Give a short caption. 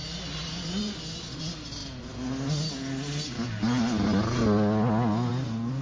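Youth dirt bike engines revving hard on a trail as riders come through one after another, the engine note climbing and dropping with each throttle change.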